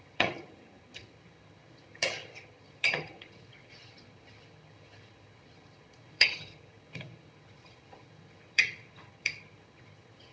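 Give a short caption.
Metal tongs clinking against a stainless-steel cold-plate pan and a serving plate as ice cream rolls are picked up and set down. The clicks come one at a time at an uneven pace, each ringing briefly, over a faint steady low hum.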